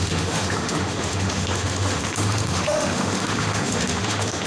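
Potato and soya chunk curry bubbling at a boil in an open pan, many small pops over a low steady hum. A short knock with a brief ring about three seconds in.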